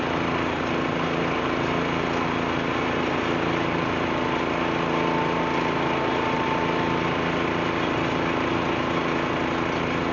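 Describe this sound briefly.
Tractor-mounted 14-horsepower leaf blower running at a constant speed: a loud, steady engine drone that holds the same pitch throughout.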